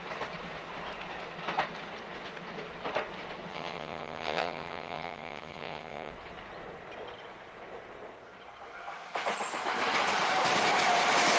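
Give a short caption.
JR West 227 series electric multiple unit approaching up a steep grade, its wheels clicking over rail joints.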